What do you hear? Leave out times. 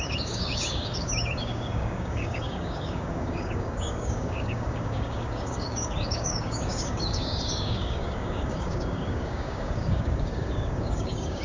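Small birds chirping and singing.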